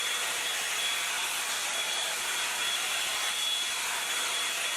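Hot Tools Pro One Step Blowout hot-air brush running steadily: an even rush of blown air with a thin high motor whine, as the round brush is drawn through a section of hair.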